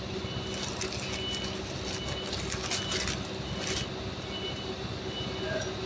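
Steady background machine hum, with crinkling and rustling of the paper wrappers on engine bearing shells as they are unwrapped and handled from about half a second in to about four seconds in.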